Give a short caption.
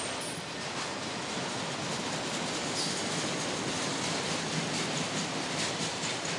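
Autorack freight cars rolling past close by: a steady rumble and rattle of steel wheels on the rails.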